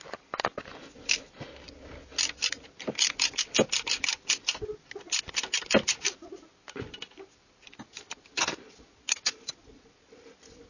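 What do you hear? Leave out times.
Ratchet wrench clicking in quick runs as it turns the connecting-rod cap nuts, with scattered light metal taps and clinks.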